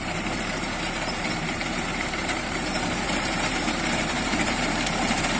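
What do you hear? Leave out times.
Tractor engine running with a front-mounted reaper cutting standing wheat.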